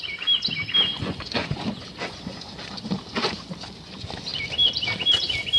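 Calves shifting and stepping about on wet hay and mud, giving scattered soft knocks and shuffles. A songbird sings a quick, repeated chirping phrase near the start and again near the end.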